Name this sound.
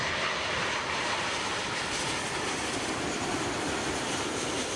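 jet airliner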